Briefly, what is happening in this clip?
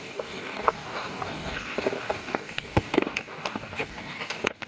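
Battery-powered toy train running on plastic track.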